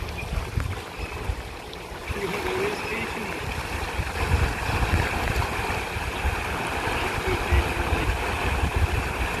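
Turbulent tailwater rushing and churning below a dam, with low, uneven wind rumble on the microphone; a steadier hiss of the water comes in about one and a half seconds in.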